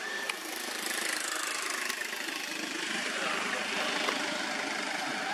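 Engine noise of a passing motor vehicle, swelling about half a second in and dropping in pitch around the middle.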